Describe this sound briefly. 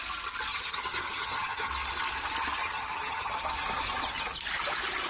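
Water trickling from a spout into a clay jug as it fills, starting after a brief silence.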